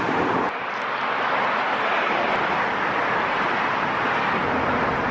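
Loud, steady rushing noise of a vehicle going by close.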